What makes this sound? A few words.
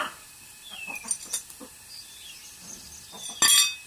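pump lever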